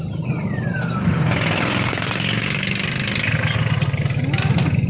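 A motor vehicle passes on a wet road: a rushing noise swells to a peak about two to three seconds in and fades, over a steady low, throbbing engine rumble.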